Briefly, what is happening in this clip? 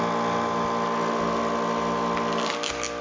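Two Lagenda electric balloon pumps running together, each blowing up a 260 twisting balloon: a steady electric motor hum.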